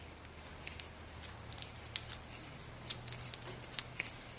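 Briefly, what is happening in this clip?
Small flat screwdriver working a rusty screw out of an old lighter part: irregular sharp little metal clicks and ticks, over faint room tone.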